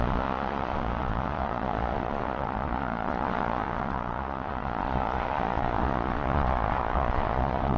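Steady road traffic noise from cars passing, a continuous wash of tyre and engine sound over a low rumble that swells slightly in the second half.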